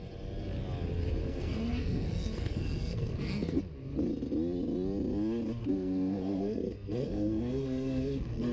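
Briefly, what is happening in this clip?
Yamaha YZ125X's 125 cc two-stroke single-cylinder engine under riding load, revving up and down as the throttle is worked.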